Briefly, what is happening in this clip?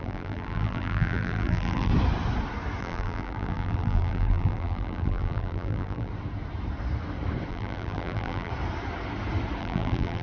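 Jet airliner engines rumbling.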